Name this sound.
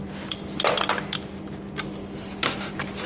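ratchet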